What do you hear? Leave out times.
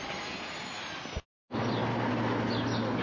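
Steady engine and road noise of a camping-car driving, heard from inside the cab, with a faint high whine.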